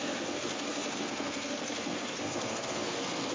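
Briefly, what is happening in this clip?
Toyota 20-valve 4A-GE four-cylinder engine running on a test stand.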